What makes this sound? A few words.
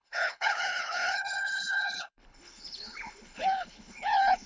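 rooster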